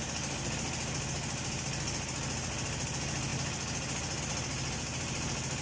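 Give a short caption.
Boat engine running steadily as a low, even drone, heard from on board while the boat moves across the river.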